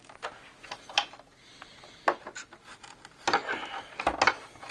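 Metal stringing-machine parts (the drop weight arm and bar) knocking, clicking and rubbing against the machine's base as they are handled and fitted together. The knocks are scattered at first, then come in a denser run of louder clunks, including a low thump, between about three and a half and four and a half seconds in.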